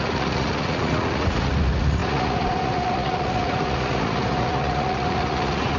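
Heavy diesel machinery running steadily with a low rumble, heaviest just before the shot changes about two seconds in; after that a steady high whine runs on over the engine noise.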